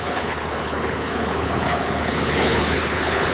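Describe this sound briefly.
Tata Hitachi excavator's diesel engine running steadily under load while broken rock clatters and thuds as the bucket digs and drops stone, the knocks coming irregularly through roughly the first two-thirds. Later the engine hum carries on more evenly, with a thin steady high tone over it.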